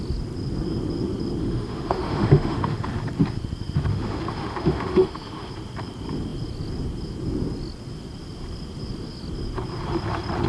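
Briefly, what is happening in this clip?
Crickets trilling steadily at two pitches, with several bursts of scratching and rustling from a dormouse scrabbling about a mesh feeder on a tree trunk.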